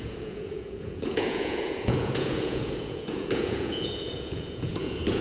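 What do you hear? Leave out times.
Squash play: the ball struck by rackets and smacking off the court walls in repeated sharp hits, with short high squeaks of court shoes on the wooden floor, over a steady background hum.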